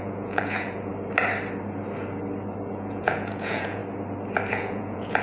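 Kitchen knife chopping a yellow bell pepper into cubes on a wooden cutting board: about six sharp knocks of the blade striking the board, roughly a second apart, with a longer pause in the middle.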